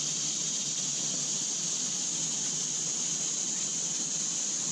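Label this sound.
fishing reel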